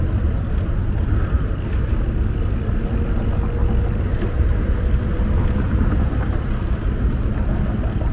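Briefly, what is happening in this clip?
A continuous low rumble of road and traffic noise heard from a moving bicycle.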